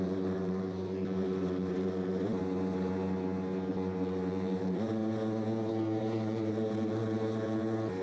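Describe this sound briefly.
Milwaukee battery lawnmower's blade motor running under load while mulching longer grass, a steady hum that shifts in pitch several times as the load-sensing boost kicks in and drops back.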